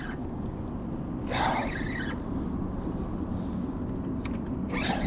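Steady low rumble with a faint steady hum under it, and two short hissy noises, one about one and a half seconds in and one near the end.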